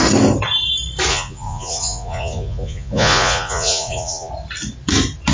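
Close-miked eating sounds: wet chewing and mouth noises from eating rice and curry by hand. A loud sharp sound comes right at the start and another about five seconds in.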